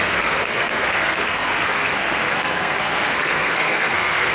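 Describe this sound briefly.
Concert-hall audience applauding steadily.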